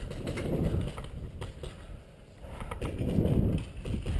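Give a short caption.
Paintball markers firing in rapid strings of shots several times, with a low rumble between the strings.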